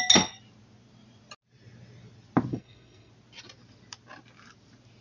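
A utensil clinks against a glass bowl several times at the start, leaving a short ringing. About two and a half seconds in there is one dull knock, then a few faint handling taps, over a low steady hum.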